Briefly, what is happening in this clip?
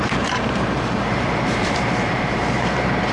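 A Series 500 Shinkansen pulling out along the platform, a broad rush of motor and wheel noise that slowly fades.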